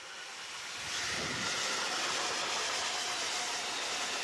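Freight train hauled by a Class 186 TRAXX electric locomotive passing close by at speed: the sound grows as it approaches, swells sharply as the locomotive goes past about a second in, then holds as a steady loud rush of tank wagons rolling by.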